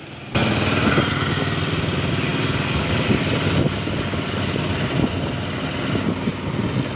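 A vehicle engine running, with wind rushing over the microphone while riding along a road. It starts abruptly about half a second in and holds steady.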